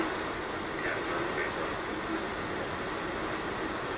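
Ham radio transceiver tuned to 40-metre lower sideband, putting out steady band-noise hiss between transmissions, with a weak, barely readable voice fading in and out.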